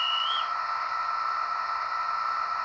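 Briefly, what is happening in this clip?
Sound-equipped Märklin Citybahn model train standing at the platform.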